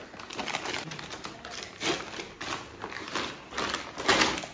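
Brown paper mailer rustling and crinkling as it is handled and opened by hand, in irregular crackles, the loudest about four seconds in.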